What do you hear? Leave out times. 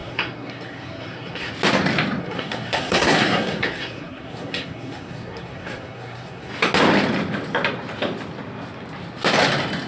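Heavy punching bag being struck, each hit a sharp smack.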